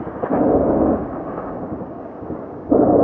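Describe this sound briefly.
Heavy gunfire and explosions echoing across a city at a distance.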